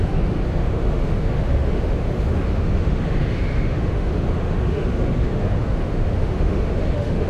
Marseille Street
City, Marseille, Street